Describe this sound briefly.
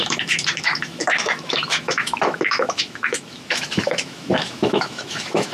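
Thick barbecue sauce sloshing and splashing inside a closed shaker as it is shaken by hand, a rapid, irregular run of wet knocks.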